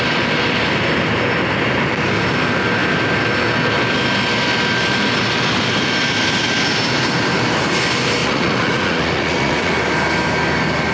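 Steady, loud jet-turbine noise of airliners at the stand: an even rush with several constant high whining tones.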